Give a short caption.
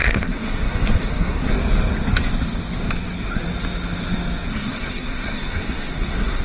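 Jet ski running at speed over choppy water: a steady engine drone mixed with rushing water.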